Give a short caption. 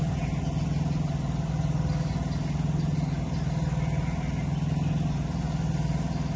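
A small engine running steadily at constant speed: a continuous low hum with no change in pitch.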